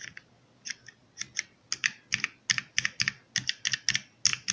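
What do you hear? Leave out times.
Keys of a 16-key calculator-style matrix keypad being pressed and released with sharp clicks.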